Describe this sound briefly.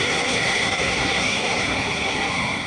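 A person's slow, audible breathing close to a body-worn wireless microphone.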